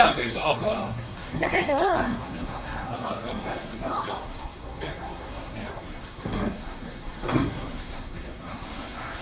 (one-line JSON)
{"title": "西屯市場, Xitun Dist., Taichung City - Walking in the market", "date": "2017-03-22 12:34:00", "description": "Walking in the market", "latitude": "24.18", "longitude": "120.64", "altitude": "99", "timezone": "Asia/Taipei"}